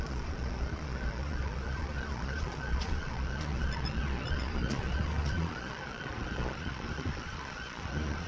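City street traffic rumble with an emergency-vehicle siren sounding over it. The low rumble eases about five and a half seconds in.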